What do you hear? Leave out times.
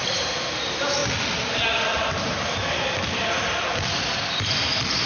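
Basketball bouncing on a hardwood gym floor as it is dribbled upcourt, with short high squeaks from sneakers and players' voices echoing in the hall.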